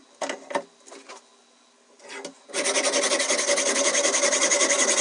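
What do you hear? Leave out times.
Diamond whetstone on a Ruixin Pro RX 008 guided sharpener being stroked along a steak knife's edge: a continuous scraping rasp of abrasive on steel.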